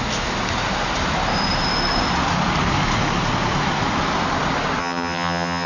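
Street traffic noise, swelling as a vehicle passes and loudest about two and a half seconds in.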